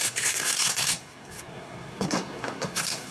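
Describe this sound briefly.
A pen tip scratching and digging into green floral foam as it is dragged around a wooden block, in three bursts of scratchy, crunchy scraping with short pauses between.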